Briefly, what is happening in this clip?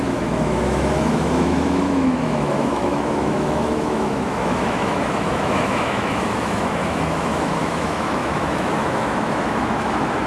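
Passing motor traffic: a steady rumble of rolling vehicles.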